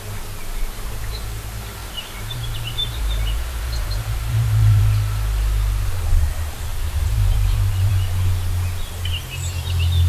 ouren, bridge, our
Under a small bridge that crosses the border river Our. The sound of the mellow water flow reflecting under the bridge architecture. Low water on a hot and mild windy summer evening.
Project - Klangraum Our - topographic field recordings, sound objects and social ambiences